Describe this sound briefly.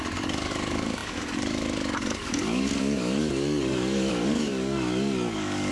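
Dirt bike engine revving up and down over and over, its pitch rising and falling with each blip of throttle, as the bike is ridden slowly over rocks and through shallow water.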